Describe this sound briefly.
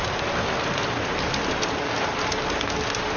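Steady rain-like hiss with many small scattered crackles and pops, over a faint sustained low hum of tones.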